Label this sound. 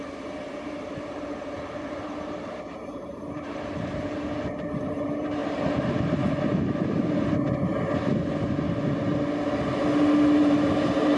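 freight train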